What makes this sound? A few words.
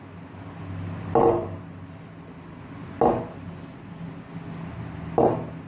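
hammer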